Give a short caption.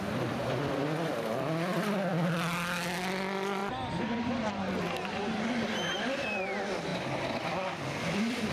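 Ford Fiesta rally cars' turbocharged four-cylinder engines revving hard as they pass one after another, the pitch climbing and dropping sharply through gear changes and lifts, with splashing as a car drives through the water.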